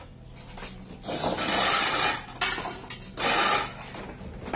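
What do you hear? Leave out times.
Metal clattering and scraping in several loud bursts.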